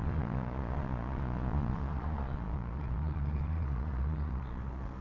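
Steady low drone of road traffic on the bridge overhead, with an even background hiss and no distinct events.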